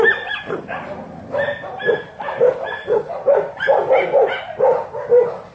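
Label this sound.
dog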